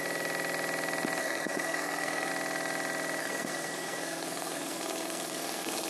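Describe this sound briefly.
A motor hums steadily with a mix of level tones.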